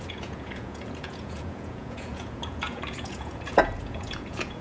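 Kitchen cooking sounds: scattered small clicks and drips over a steady low hum, with one sharper click a little before four seconds in.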